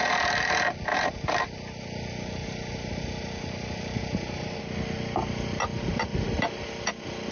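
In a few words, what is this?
sledgehammer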